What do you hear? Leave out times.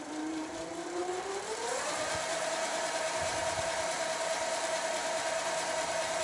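Electric pocket bike's motor spinning up its rear wheel on the stock battery pack.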